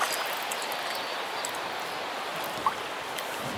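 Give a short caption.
Shallow, clear stream running steadily over gravel and stones.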